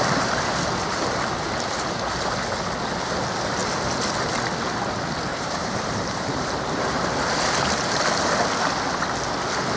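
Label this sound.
waves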